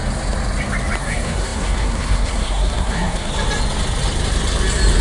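Diesel city buses running at low speed, a steady low engine hum as one bus drives by. The hum grows louder near the end as another bus approaches.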